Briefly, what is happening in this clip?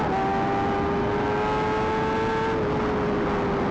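A vehicle engine running steadily under way.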